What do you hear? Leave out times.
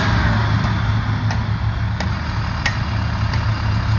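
Diesel engine of a municipal leaf-vacuum truck running steadily while its leaf vacuuming is paused.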